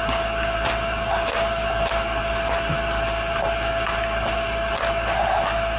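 Wooden spoon stirring thick bean sprout and carrot rice porridge in a bowl: irregular soft clicks and taps of the spoon against the bowl, over a faint steady tone.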